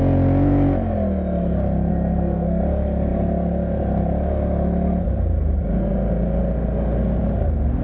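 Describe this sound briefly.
ATV engine running under load, heard from on board.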